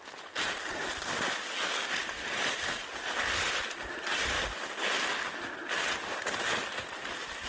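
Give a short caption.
Footsteps crunching and rustling through a thick layer of dry fallen leaves on a steep, slippery forest slope, one step after another at a walking pace.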